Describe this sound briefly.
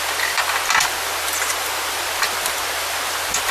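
Light metallic clicks and taps as a four-jaw chuck is handled and fitted onto a mini lathe's spindle nose.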